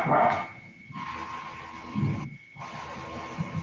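A pet dog barking in the background of a video call: two quick barks right at the start, then a softer one about two seconds in.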